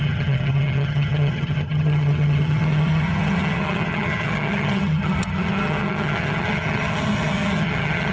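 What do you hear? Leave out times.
Motorcycle engine under way.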